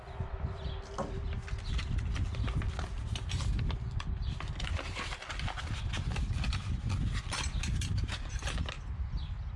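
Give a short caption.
Paper envelope and sanding sheets rustling and crinkling as they are handled.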